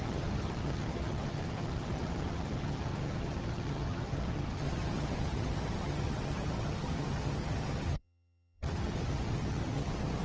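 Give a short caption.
River rapids and a waterfall rushing: a steady roar of whitewater.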